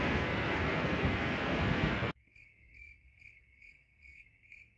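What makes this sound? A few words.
surf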